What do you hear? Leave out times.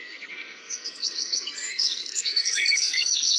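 Songbirds singing: many quick chirps and sweeping calls with bursts of fast trills.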